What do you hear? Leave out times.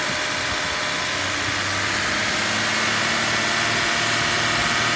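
1986 Mercedes 420SEL's 4.2-litre V8 running with the KE-Jetronic EHA (electro-hydraulic actuator) unplugged.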